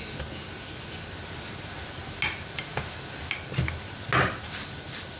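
Hand-working dough on a floured countertop: soft handling, then a few light taps and one sharper knock a little past four seconds as the wooden rolling pin is taken up.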